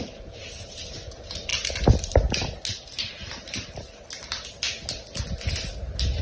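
Pomeranian puppy playing with a rope toy and a plush toy on a laminate floor: faint scrabbling and rustling of paws and toys, with two sharp knocks about a quarter second apart about two seconds in.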